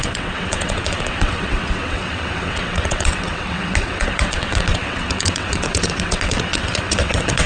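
Computer keyboard being typed on: quick, irregular key clicks.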